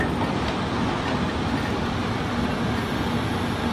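Cat log loader's diesel engine running steadily as its grapple lifts a bundle of logs, an even rumble with a faint hum.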